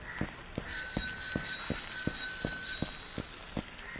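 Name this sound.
footsteps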